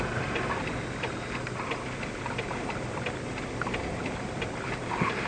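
Steady road and engine noise inside a moving vehicle, a low even hum with a few faint scattered ticks.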